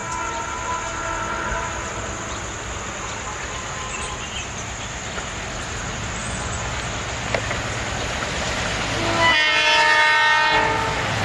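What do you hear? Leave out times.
Twin WDM2 ALCO diesel-electric locomotives, each with a 16-cylinder ALCO 251 engine, approach under power.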